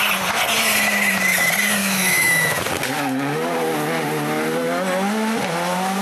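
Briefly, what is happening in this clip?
Rally car engine running hard, its revs stepping up and down with gear changes and throttle lifts.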